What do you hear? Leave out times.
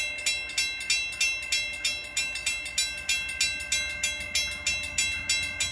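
Locomotive horn sounding a long blast.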